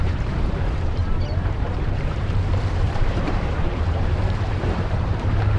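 Steady wind rumbling on the microphone, with waves washing against the granite rocks of a jetty.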